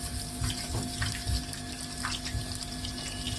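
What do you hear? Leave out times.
Chicken mince drumsticks deep-frying in hot oil in a wok.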